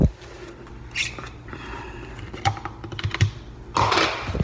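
Handling noise from a phone and a plastic smoothie bottle being moved about. Two loud knocks come at the start and another about four seconds in, with scattered light clicks between them.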